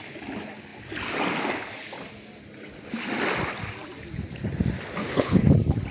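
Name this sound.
wading footsteps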